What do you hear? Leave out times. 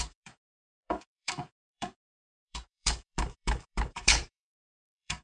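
Wood chisel cutting into a black locust beam by hand: a run of short, sharp, irregular strokes and knocks.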